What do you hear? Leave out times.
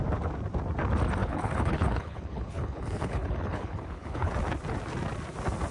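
Wind buffeting the microphone in irregular gusts, a heavy low rumble over a steady background noise.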